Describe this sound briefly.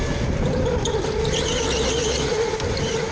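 Electric go-kart motor whining: its pitch climbs as the kart speeds along each straight and drops back into the turns. Several short bursts of tyre squeal come in the corners, over a low rumble of wind and road.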